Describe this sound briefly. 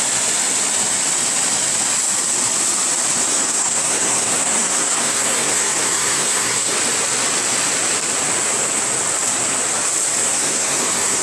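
Small forest stream spilling over rocks in a little waterfall.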